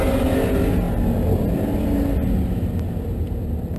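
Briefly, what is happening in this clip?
2009 Ford Mustang GT's 4.6-litre V8 heard from inside the car while lapping a race track.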